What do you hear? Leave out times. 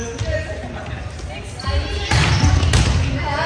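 Indoor volleyball rally sounds: sharp thuds of the ball being struck and bouncing on the hardwood gym floor at irregular moments, with players shouting and calling to each other, all echoing in the large hall.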